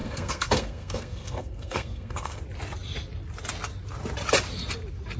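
Handling noise as the camera is moved about: scattered clicks, scrapes and rustles over a steady low rumble, with two sharper clicks, about half a second in and about four and a half seconds in.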